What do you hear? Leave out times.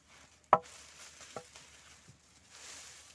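Machete chopping into the root end of a bundle of lemongrass stalks lying on a wooden plank.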